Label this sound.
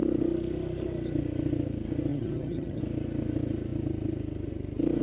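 motorcycle engine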